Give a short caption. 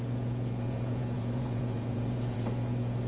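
Microwave oven running with a steady electrical hum, with a few faint clicks of handling at the counter.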